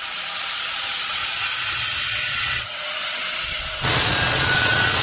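Small angle grinder with a thin cut-off disc running at full speed, a steady whine with hiss, cutting down an aluminium hose port on a radiator. The cut gets louder and heavier from about four seconds in.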